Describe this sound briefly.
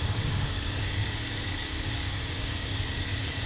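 Honda TRX400EX quad's single-cylinder four-stroke engine running at a steady cruising speed, heard from a helmet-mounted camera with wind rushing over the microphone.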